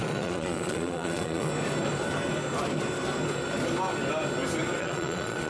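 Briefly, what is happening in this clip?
Cabin noise inside a Bustech CDi double-decker bus on the move.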